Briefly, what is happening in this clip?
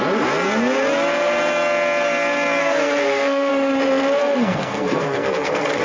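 Two-stroke drag-racing motorcycles at full throttle down the strip: high engine notes climb steeply and drop back at each upshift, several times over.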